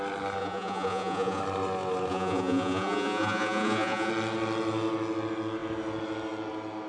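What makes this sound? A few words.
model airplane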